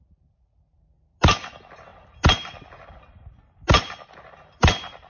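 Ruger PC9 9mm carbine firing four single shots, starting about one and a half seconds in and spaced roughly a second apart, each with a short echoing tail.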